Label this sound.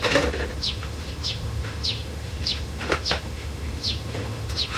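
motorcycle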